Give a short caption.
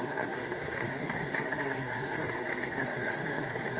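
Bachmann OO gauge Class 4575 Prairie tank model's motor and gear drive whirring steadily as the locomotive runs on rolling-road rollers.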